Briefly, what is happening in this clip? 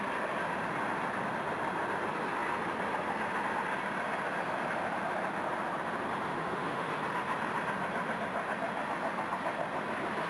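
Union Pacific coal train's loaded hopper cars rolling past, a steady noise of steel wheels on the rails.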